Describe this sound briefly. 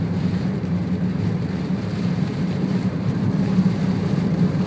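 Inside a moving car on a wet road in rain.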